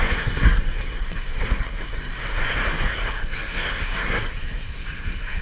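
Snowboard sliding and scraping over snow in three long swells, with wind rumbling on the microphone.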